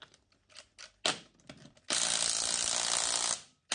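A few light clicks as the socket goes onto the lug nuts of an ATV's rear wheel, then a cordless impact wrench hammering away undoing a wheel nut. It runs for about a second and a half, stops briefly near the end, then starts again.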